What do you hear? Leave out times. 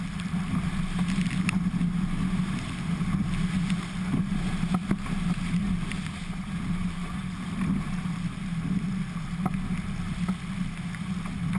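Albacore sailing dinghy driving fast through choppy water in strong wind: a steady low rumble of wind and water rushing past the hull, with scattered small knocks and spray hits.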